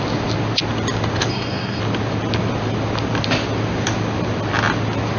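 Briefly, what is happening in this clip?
Small plastic clicks and scrapes as a plastic corner piece is worked by hand onto the screen bezel of a Toshiba R830 laptop.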